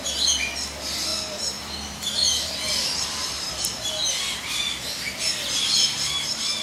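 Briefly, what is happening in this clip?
Many small birds chirping and twittering without pause.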